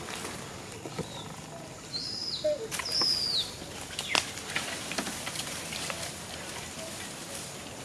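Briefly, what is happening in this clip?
Dry leaf litter crackling and rustling under a macaque as it walks with its infant and settles down, with a few sharp snaps. Two short high chirps.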